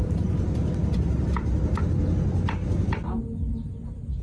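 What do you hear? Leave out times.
Knife cutting kernels off corn cobs on a stone slab: about eight sharp, irregular knocks as the blade strikes the stone.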